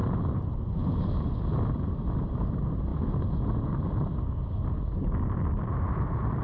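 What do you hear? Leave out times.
Steady wind rumble on an action camera's microphone during a ski run down a groomed piste, with the skis running over the snow beneath it.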